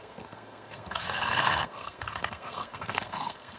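English bulldog giving a short, rough vocal sound about a second in, lasting under a second, followed by a quieter run of short rhythmic sounds.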